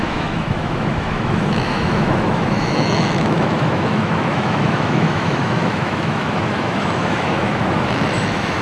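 Strong wind blowing steadily during a snowstorm, a constant even rushing with no break.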